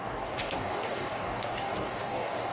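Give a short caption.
Hands handling the paper pages of a sketchbook: scattered light clicks and taps of paper and fingers over a steady hiss.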